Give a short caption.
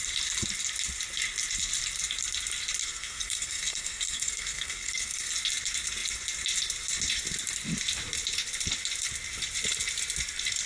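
Underwater ambience: a continuous fizzing crackle of tiny snaps over a rocky reef.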